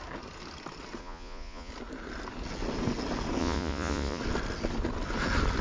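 Mountain bike rolling down a dry dirt trail: tyres running over dirt and small stones, with scattered clicks and knocks from the bike, and wind buffeting the chest-mounted camera microphone. It grows louder as speed builds.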